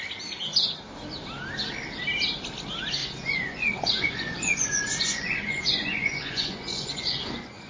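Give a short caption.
Small garden birds calling faintly.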